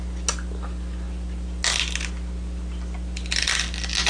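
King crab leg shell cracked and snapped apart by hand: a small click, then two short bursts of crackling, about two seconds in and again near the end.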